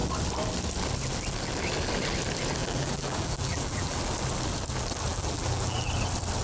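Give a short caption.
Water sprinkling from the rose of a metal watering can onto tomato plants, a steady, even spatter.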